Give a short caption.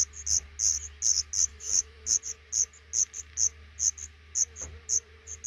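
Black redstart nestlings begging.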